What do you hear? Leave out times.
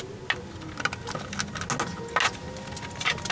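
Steel pipe clamps clinking and clacking against each other and the bench as they are set and tightened around a glued drawer box, with many sharp metallic clicks and knocks scattered throughout.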